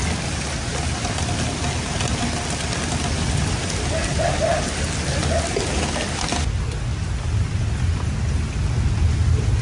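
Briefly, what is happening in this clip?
Steady rain with a continuous low rumble of thunder.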